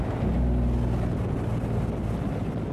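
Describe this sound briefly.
Kenworth truck's diesel engine running steadily under way, a loud low drone heard inside the cab with road and wind noise.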